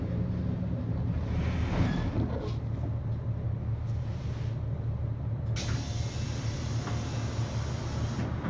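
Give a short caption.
On-board running sound of a KiHa 85 series diesel railcar: a steady low rumble of engine and wheels on the rails that slowly gets quieter.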